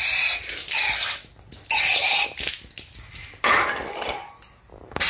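Aerosol cleaner sprayed through its straw into freshly tapped head-bolt holes in an aluminum engine block, flushing out the tapping debris. It comes in about five short hissing bursts with brief pauses between them.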